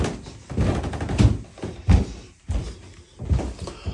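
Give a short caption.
Footsteps climbing carpeted stairs.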